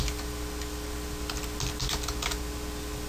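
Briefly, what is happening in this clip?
Typing on a computer keyboard: irregular runs of keystrokes with short pauses between, over a steady low electrical hum.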